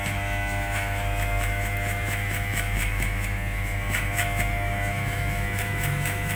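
Electric hair clippers running with a steady, even buzz as they cut short hair on the side of the head in a fade.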